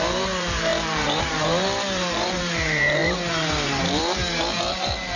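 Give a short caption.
Chainsaw engine running, its pitch rising and falling over and over as it is revved unevenly.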